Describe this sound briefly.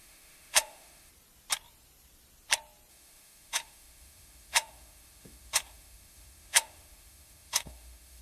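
Wall clock ticking.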